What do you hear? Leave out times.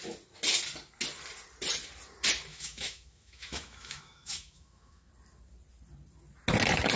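Rustling and rattling of dry dog food being handled for a puppy's meal. Scattered light clicks and taps come first.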